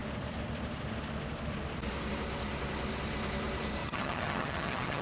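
Heavy diesel engine of a Komatsu hydraulic excavator running steadily. A louder rushing noise comes in about four seconds in.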